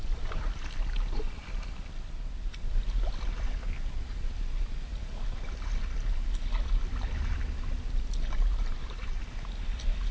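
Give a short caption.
Kayak paddle strokes: water splashing and dripping off the paddle blades in irregular small splashes, over a steady low rumble.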